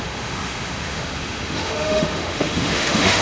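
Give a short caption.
A diesel locomotive approaches, its low engine drone growing louder.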